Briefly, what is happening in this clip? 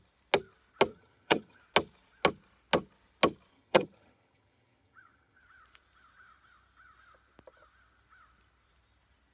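Hammer driving nails into a wooden frame of reclaimed lumber.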